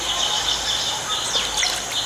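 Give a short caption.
Outdoor ambience: a steady high insect drone with scattered bird chirps, and now and then light clicks and soft knocks from hands handling prawns in a basin of water.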